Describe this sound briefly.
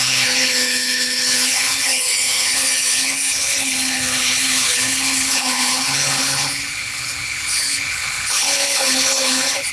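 Dremel rotary tool with a cutoff wheel cutting through a plastic bumper valance: a high whine that wavers in pitch as the wheel bites and is eased off.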